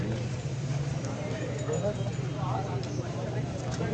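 Bull's hooves stepping on hard ground as it is led on a rope, under men's voices talking in the background and a steady low hum.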